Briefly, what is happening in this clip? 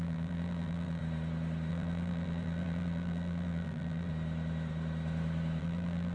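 McLaren P1 GTR's twin-turbo V8 idling steadily with a deep, even hum.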